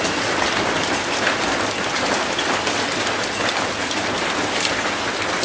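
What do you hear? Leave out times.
Steady rain falling on wet concrete and an old rusty metal gate, a dense hiss of rain with many separate drop ticks.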